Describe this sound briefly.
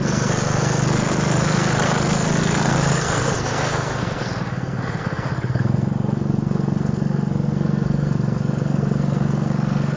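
Go-kart engine running hard on track, heard from on board the kart, its note swelling and easing a few times as the driver works the throttle through the bends.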